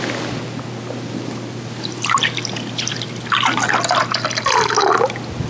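Liquid poured from a glazed ceramic pitcher into a communion chalice. An uneven trickle and splash starts about one and a half seconds in and runs for about three seconds. A brief ringing clink comes right at the end.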